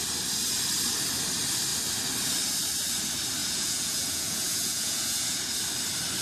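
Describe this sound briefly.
Eurocopter EC135 air-ambulance helicopter running on the ground with its rotors turning: a steady high turbine whine over the thrum of the rotor blades.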